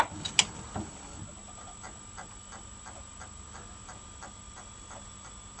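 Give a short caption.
Sony SLV-EZ735AZ VHS video cassette recorder's tape mechanism.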